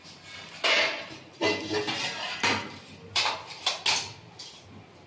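Ceramic tiles and hand tools being handled on a hard floor: a series of sharp knocks and clatters, the loudest about a second in, dying away after about four seconds.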